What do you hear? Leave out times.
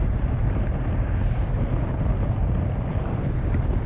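Car driving along a road: a steady rush of wind buffeting the microphone over a low road and tyre rumble.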